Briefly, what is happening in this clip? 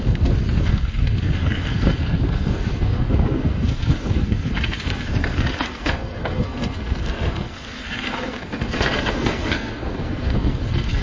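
Wind buffeting a GoPro action camera's microphone during a fast mountain-bike descent, with tyre rumble on dirt and a steady run of knocks and rattles as the bike goes over bumps.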